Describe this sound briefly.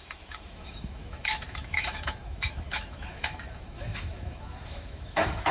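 Scattered clinks and knocks of metal items, likely brass kitchenware, being handled and set down.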